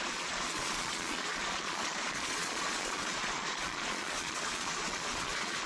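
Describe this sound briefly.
Steady hiss of running water, with a few faint ticks.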